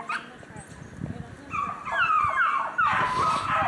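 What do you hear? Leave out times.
Beagle hounds baying in short, repeated rising-and-falling cries, several overlapping, as they run a rabbit's scent trail.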